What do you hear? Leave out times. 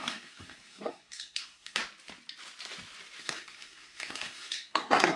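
Bubble wrap and plastic packaging crinkling and rustling in irregular crackles as a router is worked out of it by hand.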